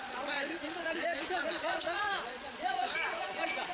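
Boys talking quietly in Kannada, a faint back-and-forth conversation.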